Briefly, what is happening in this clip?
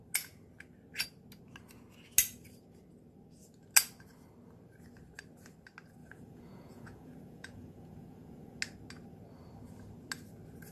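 Zippo windproof lighter's hinged metal lid clicking open and snapping shut.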